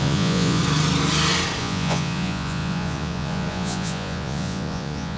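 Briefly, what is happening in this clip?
A steady low mechanical hum.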